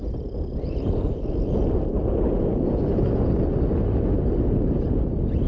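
Two JLB Racing Cheetah brushless RC monster trucks driving over gravel: the electric motors whine and rise in pitch as the throttle is opened, about half a second in and again near the end, over a steady low rumble.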